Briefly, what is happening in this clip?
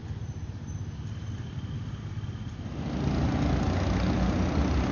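Road traffic ambience: a steady low rumble of passing vehicles.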